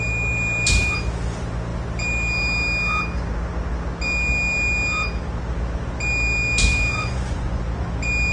Soundscapes > Indoors
Meat cooler Alarm
I dont know why, but inside the Meat cooler, it makes this beeping while I do inventory audits. recorded with my iphone
alarm, appliances, refrigerator